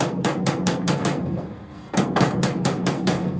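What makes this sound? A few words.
MIG welder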